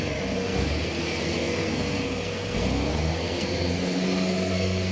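Rice combine harvester's diesel engine running hard while the machine labours, stuck in deep paddy mud. Its pitch sags over about two seconds, then climbs back again.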